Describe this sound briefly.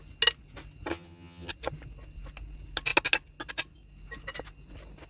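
A metal fork and spoon tossing a salad in a glass bowl: a stream of irregular clinks and taps of metal on glass, some sharp and loud.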